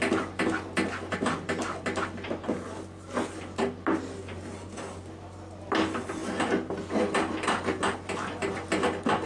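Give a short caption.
Wooden spatula scraping and knocking around a frying pan as thick cashew paste is stirred.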